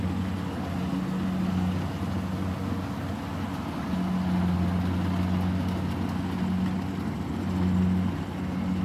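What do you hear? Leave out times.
Diesel engines of Kubota rice combine harvesters running.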